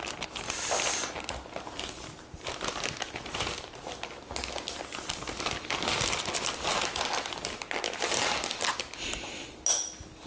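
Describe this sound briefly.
Clear plastic piping bag crinkling and rustling as madeleine batter is scraped into it with a spatula, with the soft scrape of the spatula against a glass bowl.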